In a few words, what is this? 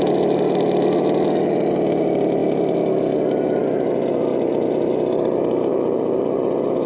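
RC car motor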